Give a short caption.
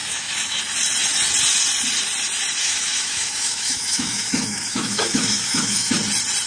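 Gas welding torch flame hissing steadily against a steel truck chassis rail.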